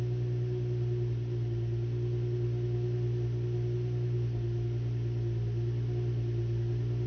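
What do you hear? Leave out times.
2003 Infiniti G35 Coupe's 3.5-litre V6 idling steadily while still cold after a cold start, heard at its dual exhaust.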